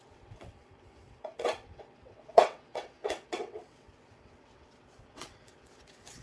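A few light clicks and knocks, most of them bunched together between about one and three and a half seconds in, with one more a little later, over a faint steady room hum.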